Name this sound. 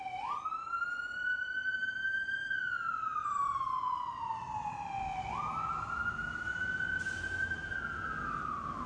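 siren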